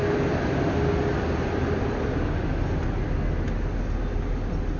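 Steady low drone of an idling coach bus and its air conditioning, with a steady mid-pitched tone that fades out about halfway through as the sound turns duller.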